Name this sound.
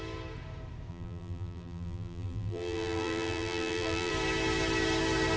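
train horn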